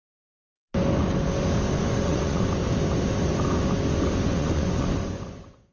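Small boat's outboard motor running at speed, with wind rushing over the microphone. It starts abruptly about half a second in and cuts off near the end.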